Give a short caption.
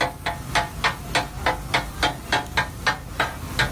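Metal spatulas clanging against a large flat griddle as fish katakat is chopped and stirred, over the sizzle of the frying.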